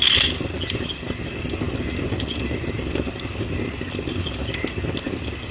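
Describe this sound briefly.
Wood bonfire crackling with scattered small pops.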